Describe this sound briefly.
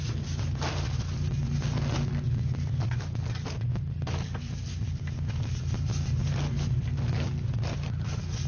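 A stiff bristle brush scrubbing a foam-covered aluminum engine block in repeated short, scratchy strokes, over a steady low hum.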